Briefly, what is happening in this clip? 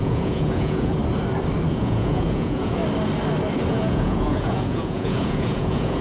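Inside a 1985 R62A subway car pulling out of a station: a steady hum over rail running noise and wheel clatter.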